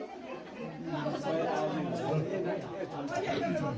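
Many people talking at once: overlapping conversation and chatter in a crowded room.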